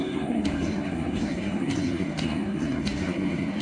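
Steady low mechanical hum, with short high chirps, likely birds, scattered over it.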